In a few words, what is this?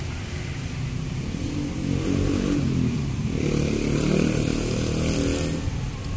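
engine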